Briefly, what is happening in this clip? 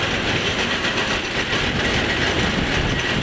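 Small engine running steadily under load, driving the steel rollers of a sugarcane juice press as cane is fed through.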